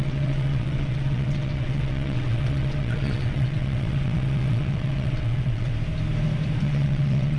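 Massey Ferguson tractor's engine running steadily under load, heard from inside the cab, with a low even drone as it drives a flail topper through grass.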